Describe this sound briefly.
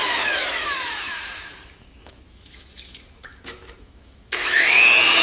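Handheld electric paddle mixer whirring as it stirs mortar in a bucket.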